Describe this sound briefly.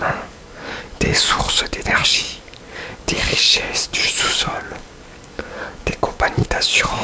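A voice whispering, reading a French text aloud in short phrases with brief pauses between them.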